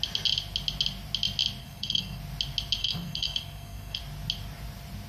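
Radiation dosimeter set to voice every detected gamma quantum as a click: a gentle crackle of short, high clicks at random intervals, some bunched close together, marking individual gamma counts. The clicks stop about four and a half seconds in.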